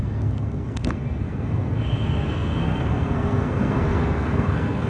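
Street traffic noise: a motor vehicle running close by, its noise growing louder in the second half, with two sharp clicks about a second in.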